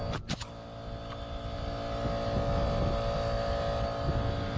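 Air compressor motor running steadily, growing louder over the first couple of seconds, while a pneumatic nail gun fires two sharp shots in quick succession just after the start, nailing down roll roofing.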